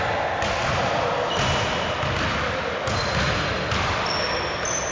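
Basketball bouncing on a hardwood gym floor, with a few short high squeaks of sneakers.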